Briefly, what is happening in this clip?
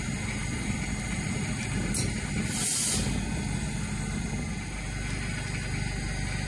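ScotRail Class 385 electric multiple unit standing at a platform, its onboard equipment humming steadily.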